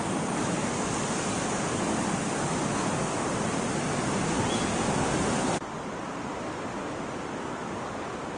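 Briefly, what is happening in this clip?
Steady outdoor rushing noise, with no clear events in it.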